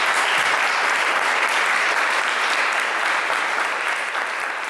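Audience applauding: many people clapping, fading gradually over the last couple of seconds.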